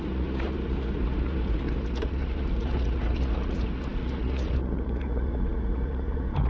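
Steady wind buffeting the microphone, a low rumbling noise, with a brief knock near the end.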